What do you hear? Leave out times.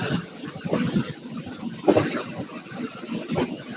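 Boat running across the water: wind buffeting the microphone in uneven gusts over water rushing along the hull, with a faint steady motor hum underneath.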